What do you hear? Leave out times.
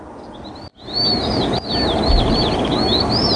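Small birds chirping over and over in short, quick, arched calls above a steady outdoor background haze.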